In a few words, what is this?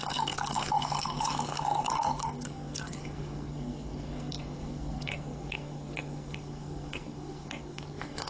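pouring liquid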